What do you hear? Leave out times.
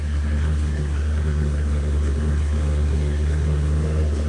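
Scooter engine running steadily under load while climbing a steep road, over a heavy low rumble.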